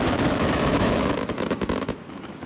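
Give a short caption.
Daytime coloured-smoke fireworks going off: a rising rush of noise.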